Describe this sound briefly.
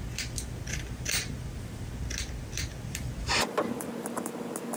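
Small grooming scissors trimming mustache hairs.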